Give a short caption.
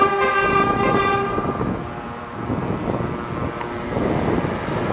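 Trucks' air horns sounding in several blasts.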